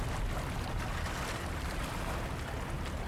P.E. Tegelbergplein, Amsterdam, Nederland - Wasted Sounds Sporenburg
Wasted Sounds from an old harbor that transformed into a residential area.